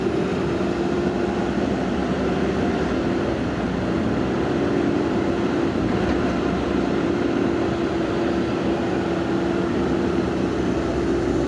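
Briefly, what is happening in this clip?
Cat 312D L hydraulic excavator's four-cylinder diesel running steadily under hydraulic load as it digs and loads dirt.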